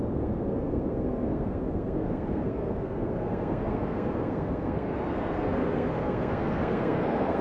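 Blizzard wind: a steady, heavy rushing with a faint whistling tone, turning hissier about halfway through.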